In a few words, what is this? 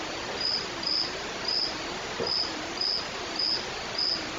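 cricket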